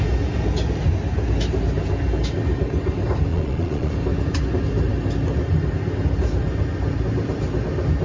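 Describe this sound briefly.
3D printer running.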